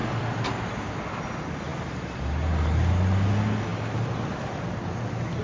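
A motor vehicle engine running over a bed of road noise, growing louder with a slight rise in pitch about two seconds in, then easing off.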